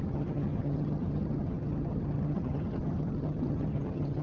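Airbus A320's jet engines at takeoff thrust during the takeoff roll, heard from inside the cabin behind the wing: a loud, steady, deep roar.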